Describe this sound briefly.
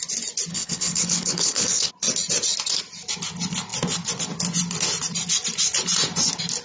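Snap-off utility knife blade cutting through Depron XPS foam sheet: a run of short scratchy strokes.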